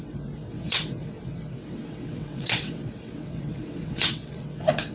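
Scissors snipping into the curved seam allowance of a sewn cotton mask: four short, sharp snips spaced one to two seconds apart, the last one lighter. The curve is being clipped so the seam lies flat when the mask is turned right side out.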